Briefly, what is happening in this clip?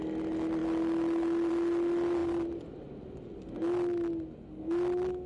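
Corvette C7's 466 hp V8, heard from inside the cabin, accelerating hard on track: long loud pulls with the engine note climbing slowly, broken by brief drops where the throttle is lifted or a gear is changed.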